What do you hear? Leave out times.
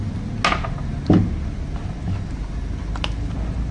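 Hands handling small green fruit over a plastic bowl: a few separate sharp clicks and one duller knock, over a low steady hum.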